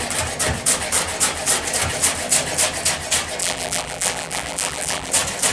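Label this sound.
knife chopping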